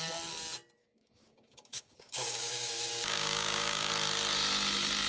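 Power driver driving a HeadLok structural wood screw into a timber post. It runs, stops just under half a second in, then starts again after a short pause with one click and runs steadily for about three seconds, changing pitch partway.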